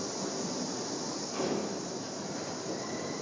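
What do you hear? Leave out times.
R68A subway train departing a station and running past close by: a steady rush of wheels on rail with a strong hiss, and a few sharp clicks as the wheels cross rail joints.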